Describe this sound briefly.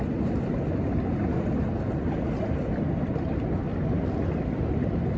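Steady low rumble of wind buffeting the microphone, with a faint wash of water beneath it.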